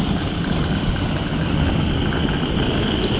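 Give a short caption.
Wind rumbling on a walking camera's microphone over quiet residential street ambience, steady throughout with a faint even hiss.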